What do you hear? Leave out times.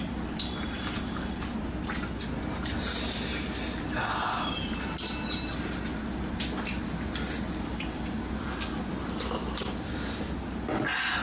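People quietly chewing chicken momos, with scattered small mouth clicks and three short louder mouth noises over a low steady hum.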